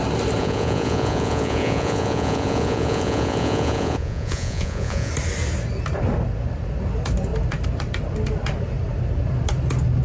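Meat sizzling on a tabletop Korean barbecue grill in a noisy restaurant. About four seconds in this gives way to hard, fast typing on a computer keyboard: rapid clicks of the keys over a low room hum.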